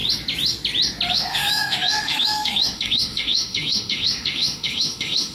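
A bird calling in a fast, even series of high whistled notes, about three a second, each sweeping up and dropping back, so that the run sounds like an ambulance siren.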